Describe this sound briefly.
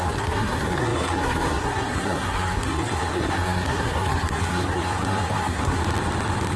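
A few clicks and knocks of handling.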